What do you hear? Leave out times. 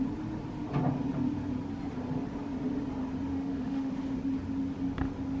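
Robotis hotel delivery robot's drive motors whirring as it pulls away.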